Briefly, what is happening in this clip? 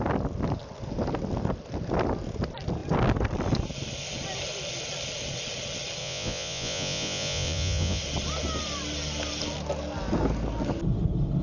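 Wind buffeting the microphone of a camera on a moving bicycle, with road noise.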